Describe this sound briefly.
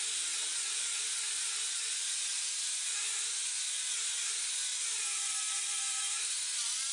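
Angle grinder with an abrasive disc sanding and shaping a curved wooden railing piece: a steady grinding rasp over the motor's whine, which rises and falls as the disc is pressed into and eased off the wood.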